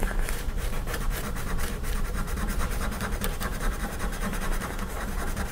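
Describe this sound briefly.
Purple crayon scribbling on paper, a steady scratching of back-and-forth coloring strokes with a couple of brief pauses.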